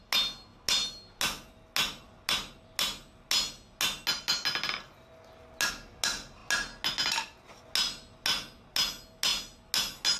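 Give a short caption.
A hand hammer strikes a red-hot steel crowbar on an anvil, forging it back into shape.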